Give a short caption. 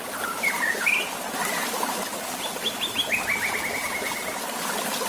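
Water splashing and trickling as a white-rumped shama bathes in a shallow tray, with short bird chirps and trills now and then over the steady water sound.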